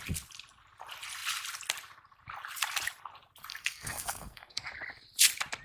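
Wet cast net being hauled out of shallow pond water and handled: water dripping and sloshing off the mesh, with irregular wet rustles and squelches and a louder sharp burst near the end.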